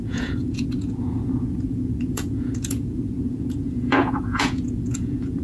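Neodymium magnets clicking against each other and the toy car. A hard-drive magnet on its metal bracket meets the small magnet on the car's front. A few light clicks come first, then two sharp clacks about half a second apart a little past three and a half seconds in.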